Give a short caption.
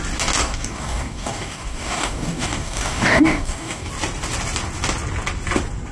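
Clear plastic and bubble-wrap packaging crinkling and tearing as it is picked at and pulled off a long package by hand. It comes in irregular rustling bursts.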